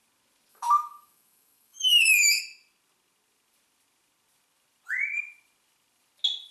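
Congo African grey parrot whistling in short, separate calls: a brief note about a second in, a falling whistle around two seconds, then rising whistles near five and seven seconds.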